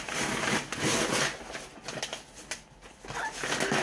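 Wrapping paper glued tightly onto a box being ripped and crinkled off in rough, uneven strokes, loudest in the first second and a half.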